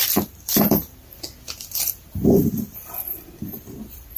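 A small packet of brass fishing swivels being opened, with crinkling and tearing noises in the first second. About halfway through comes a short pitched, voice-like sound, and a fainter one follows near the end.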